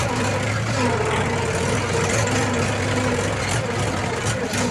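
Farm tractor's diesel engine running steadily, heard from the driver's seat while the tractor moves; its note dips slightly about half a second in, then holds.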